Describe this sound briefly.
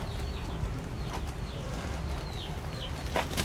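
Farm animals calling.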